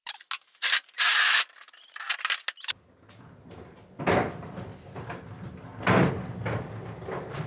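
Clicks and clatter of objects being moved, with one loud scrape about a second in, then a sudden cut. After the cut, a low rumble of a plywood cart's casters rolling over a concrete floor, with two louder bumps.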